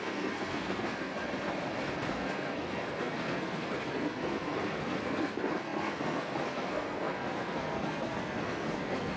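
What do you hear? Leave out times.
A freight train's boxcars, covered hoppers and tank cars rolling past at close range: a steady, unbroken noise of steel wheels running on the rails.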